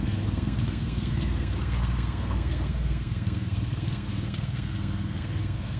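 Low, steady hum of an engine running, like a motor vehicle idling nearby; its deepest part drops away about three seconds in, with a few faint ticks over it.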